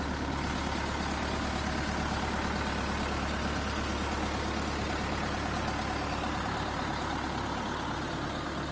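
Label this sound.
backhoe engine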